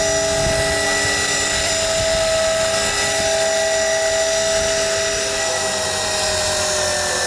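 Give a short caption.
Electric RC helicopter (T-Rex 450 with a Medusa brushless motor) running with a steady, high motor-and-gear whine and rotor hum.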